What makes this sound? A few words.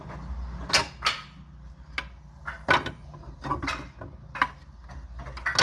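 firewood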